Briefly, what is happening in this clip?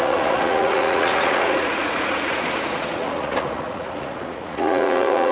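Norfolk Southern freight locomotive's air horn blowing for a grade crossing as the train approaches: several long blasts with a couple of short ones, getting louder. Under them the train's rumble builds and a crossing signal's bell rings.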